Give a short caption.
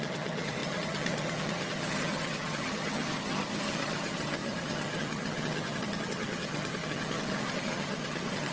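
Toro CCR 2450 snowblower's small two-stroke engine running steadily, its pitch wavering slightly a few times. It is running smoky, pouring out white exhaust smoke, on old fuel-oil mix after a cold start.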